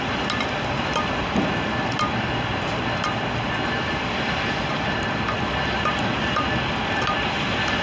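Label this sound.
train horn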